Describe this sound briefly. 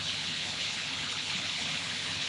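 Squid frying in hot oil in a pan.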